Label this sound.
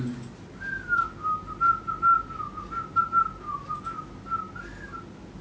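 whistling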